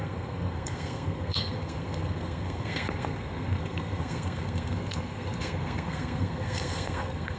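Small dog chewing and mouthing a plush carrot toy: soft squishing with faint scattered ticks and two sharper clicks, over a steady low hum.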